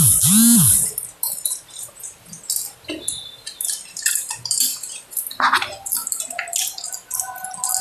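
A person eating dates: faint chewing and small wet mouth clicks, opened by two short, loud closed-mouth 'mm' hums that each rise and fall in pitch, with another hum just at the end.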